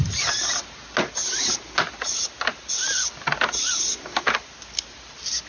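Cord being drawn through a pineapple knot on a mandrel: several short swishing rubs of cord sliding against cord, with scattered light clicks of handling. A soft low thump comes just after the start.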